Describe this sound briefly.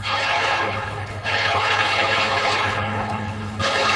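Norfolk Southern diesel locomotive's multi-chime air horn sounding a long series of long and short blasts.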